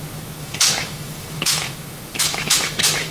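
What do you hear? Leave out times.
Fingertips pressing and tapping a sheet of paper down onto wet glossy photo paper in a cardboard tray: a run of light, irregular clicks and crackles.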